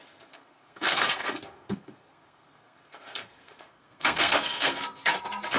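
A cat's claws scrabbling and knocking against a computer tower case: a short burst of clattering about a second in, then a longer stretch of rattling scrabbles from about halfway.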